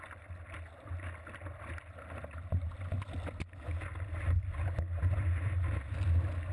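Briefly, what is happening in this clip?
Surf water rushing and splashing over a surfboard, picked up by a camera mounted on the board's nose as a loud, muffled rumble with wind buffeting the microphone.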